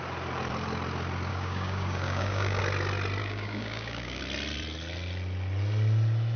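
Modified, non-stock Cummins turbodiesel in a second-generation Dodge Ram pickup, pulling hard through deep snow: the engine note climbs steadily in pitch and is loudest about six seconds in. A sharp click comes just before the end.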